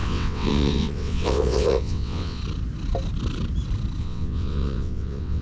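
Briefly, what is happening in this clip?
Tabby cat purring steadily, close up, as it is stroked on the head. Occasional brief handling noises over it.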